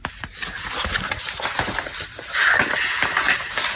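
Paper pages of a paperback picture book rustling and flapping as they are handled and turned, growing louder in the second half.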